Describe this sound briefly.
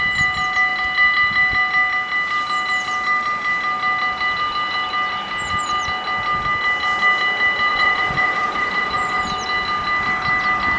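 Dutch level-crossing warning bells ringing continuously while the crossing is closed: a steady ringing at several pitches, the lowest one pulsing. Irregular low rumbles come and go underneath.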